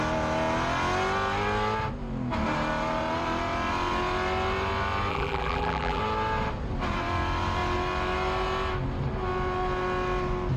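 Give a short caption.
Ford 5.0 L V8 in a BMW E36 race car, heard from inside the cabin at full throttle on track. It runs through custom equal-length headers that pair the inner and outer cylinders of each bank into two-into-one collectors.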